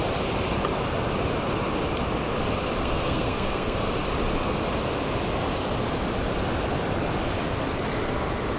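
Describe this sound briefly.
Steady rushing roar of water released through a dam spillway and churning the river below.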